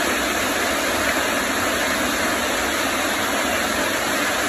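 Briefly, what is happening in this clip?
Waterfall cascading down a rock face and pouring onto a person standing beneath it, heard close up as a loud, steady rushing of water.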